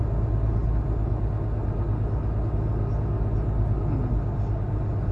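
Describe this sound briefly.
Semi truck's diesel engine running steadily under way, a continuous low drone with road noise.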